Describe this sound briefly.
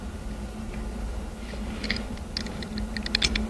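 Light metallic clicks and clinks of steel stuffing-box parts being handled: a wiper's flat side being seated onto the coil retaining spring inside the housing.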